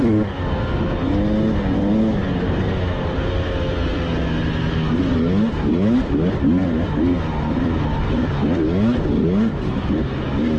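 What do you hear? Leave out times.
Husqvarna TE300i two-stroke dirt bike engine being ridden, its pitch rising and falling again and again as the throttle opens and closes, over a steady rushing noise.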